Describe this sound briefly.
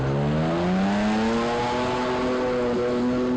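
Toyota Land Cruiser 80 Series engine and exhaust revving hard.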